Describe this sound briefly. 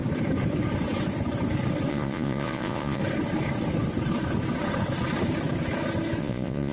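Diesel locomotive engine working hard as the train climbs a grade, mixed with the steady rush of the moving train.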